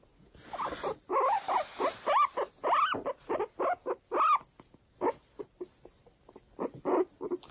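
A guinea pig squeaking while being stroked: a quick run of short squeaks that rise and fall in pitch, thick for the first few seconds, then coming more sparsely.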